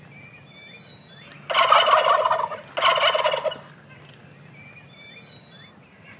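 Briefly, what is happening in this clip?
Wild turkey toms gobbling in their courtship display.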